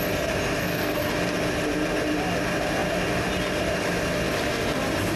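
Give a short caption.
Steady low mechanical hum, with a few held tones over a noisy rumble, like an engine or traffic.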